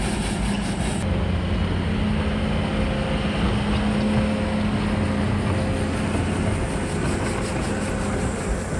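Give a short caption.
Engine of a farm machine running steadily while sweeping out a concrete bunker silo.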